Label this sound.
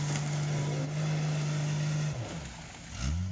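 SUV engine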